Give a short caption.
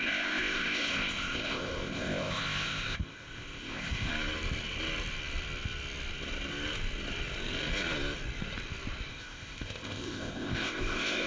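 Off-road dirt bike engine riding a trail, its pitch rising and falling over and over as the throttle is opened and shut.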